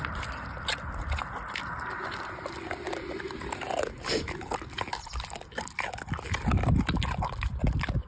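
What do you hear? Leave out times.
An American Staffordshire terrier chewing a mouthful of raw meat with its mouth open.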